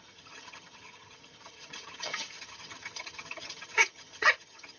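Carbon steel hand tap being turned by a T-handle tap wrench, cutting threads in a weld-filled steel hole, with faint, irregular scraping and squeaking. About four seconds in come two sharp clicks, half a second apart.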